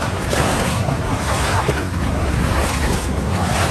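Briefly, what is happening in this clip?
Rushing, splashing water with wind buffeting the microphone over a steady low engine hum.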